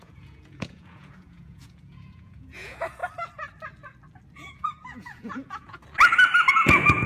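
Young men's voices and laughter over a steady low rumble, with one sharp click early. About six seconds in comes a loud, high-pitched vocal outburst lasting about a second and a half.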